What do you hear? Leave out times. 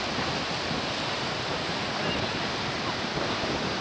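Sea waves washing and breaking over shoreline rocks in a steady rush of surf, with wind on the microphone.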